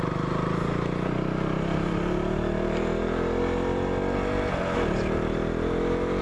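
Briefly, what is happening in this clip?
Motorcycle engine running steadily under way, with wind rushing over the microphone.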